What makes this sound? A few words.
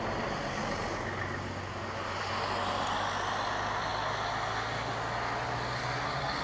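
vehicle engine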